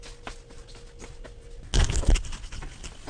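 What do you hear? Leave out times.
Rustling, small clicks and knocks of a clip-on microphone and clothing as a person moves about getting up from and back into a mesh office chair.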